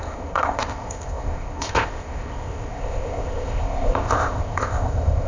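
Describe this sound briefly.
Dice rattling as they are shaken between cupped hands: irregular sharp clicks, a few close together.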